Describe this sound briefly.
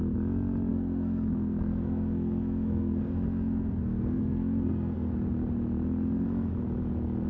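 Can-Am ATV engine running steadily at a cruising pace, with tyre and wind noise underneath.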